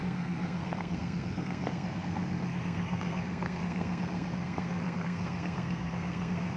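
Rushing floodwater over a river crossing with the steady, unchanging drone of a vehicle engine running underneath.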